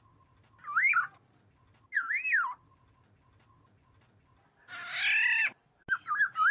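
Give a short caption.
Black-naped oriole (kepodang) calling. A quick run of fluty whistled notes opens.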